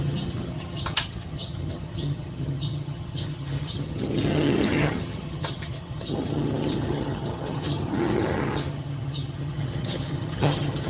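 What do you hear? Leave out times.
Thin plastic mushroom fruiting bags crinkling and rustling as they are handled and tied shut with rubber bands.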